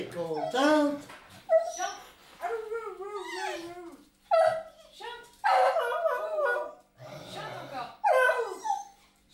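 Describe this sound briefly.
A beagle howling and whining in a string of short yowls that waver in pitch.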